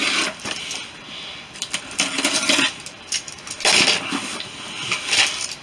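Small box cutter scraping and slicing along the packing tape of a cardboard shipping box, with scattered clicks, scratches and rustles of cardboard and tape. A sharp knock about three and a half seconds in is the loudest.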